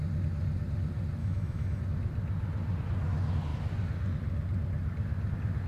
An active intersection of St Francis Dr.(HWY285) and Cordova. A motorcycle comes to intersection and speeds away. Recorded with ZoomH4 and two Electro-Voice 635A/B Dynamic Omni-Directional mics.